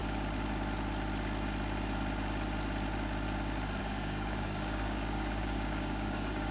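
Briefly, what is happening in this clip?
TYM T25 compact tractor's diesel engine running steadily at a constant speed while it drives the backhoe hydraulics digging a trench.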